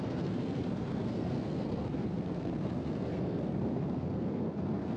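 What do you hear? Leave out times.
Steady rush of wind over the microphone mixed with tyre and road noise from a car driving at speed.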